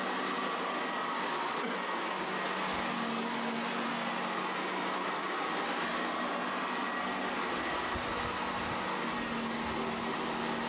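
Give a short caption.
Sanitaire SC679J upright commercial vacuum cleaner running steadily with a Vibra-Groomer II brush roll, pushed back and forth over carpet. Its motor keeps a steady whine over the rush of air.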